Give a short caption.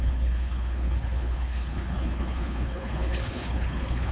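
TransPennine Express Class 185 diesel multiple unit passing close by along a platform line, its Cummins diesel engines running under the cars with the rumble of wheels on rail.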